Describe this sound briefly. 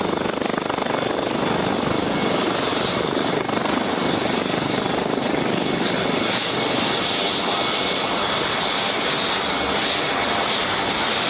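Boeing MH-139A Grey Wolf twin-turboshaft helicopter running: a steady rush of rotor and engine noise with a thin high turbine whine.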